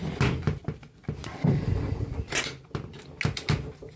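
Irregular clicks and knocks of a VFC M4 airsoft rifle being handled while its upper receiver is taken off.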